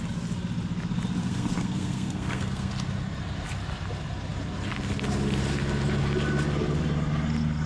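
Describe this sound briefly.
An engine running steadily.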